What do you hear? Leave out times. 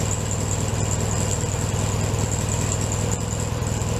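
1967 Volkswagen Beetle's air-cooled flat-four engine idling steadily.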